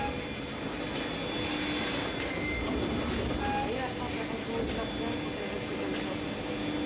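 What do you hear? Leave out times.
CP Bourg CMT 130 three-knife trimmer running.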